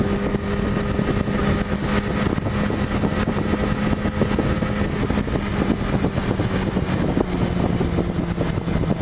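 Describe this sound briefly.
Yamaha motorcycle engine running at steady highway speed, heard from on the bike with wind rushing over the microphone.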